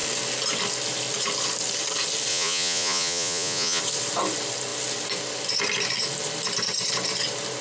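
Cubes of white tofu frying in oil in a stainless steel wok, sizzling steadily as their outsides turn golden, while a metal spatula scrapes and taps against the wok to turn them. The scraping and tapping get busier a little past the middle.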